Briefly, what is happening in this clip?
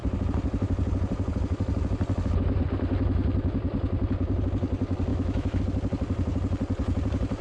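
Motorcycle engine running while riding along a track.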